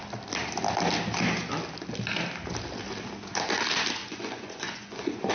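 Packing tape and plastic wrapping on a cardboard parcel being cut with scissors and torn off by hand: scratchy ripping and crinkling in several bursts, loudest about a second in and again around four seconds.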